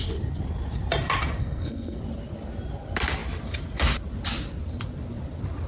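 A few light clicks and taps from plastic dessert cups, a spoon and a tray being handled, the loudest about three and a half seconds in, over a low steady hum.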